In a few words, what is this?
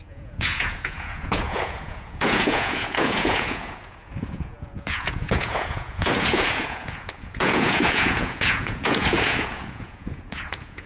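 rifle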